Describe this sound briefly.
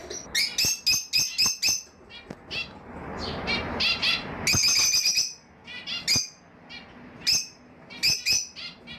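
Lovebirds calling: quick runs of sharp, high-pitched chirps and squawks.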